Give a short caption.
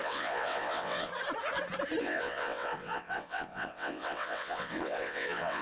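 Several men laughing hard at once, their wild, pitch-swooping laughs overlapping, over a low bass note that pulses in a repeating beat.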